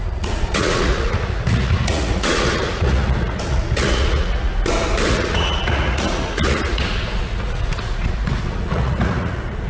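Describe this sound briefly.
Squash rally.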